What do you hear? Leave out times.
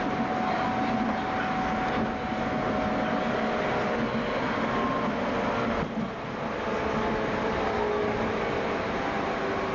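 Running noise inside a JR West 201 series electric train's motor car (MoHa 200), with no chopper sound: traction motor and gear whine over wheels on the rails. The whine falls steadily in pitch as the train slows.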